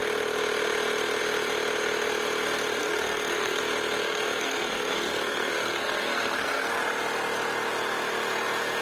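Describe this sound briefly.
Vertical milling machine running under power table feed, its dovetail cutter taking a light cut of a couple of thousandths along a cast iron gib.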